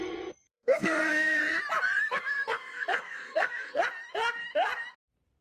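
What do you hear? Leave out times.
A short loud shriek.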